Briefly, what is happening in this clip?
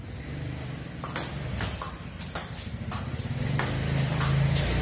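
Table tennis rally.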